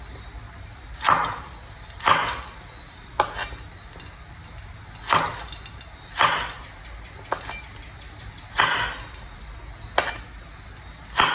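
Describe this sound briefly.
Carrot pieces being chopped with a broad-bladed kitchen knife on a wooden cutting board.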